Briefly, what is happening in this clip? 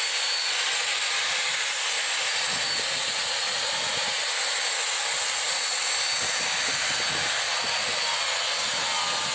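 Angle grinder cutting into the rusty steel frame rails of a manure spreader, a steady high-pitched grinding whine.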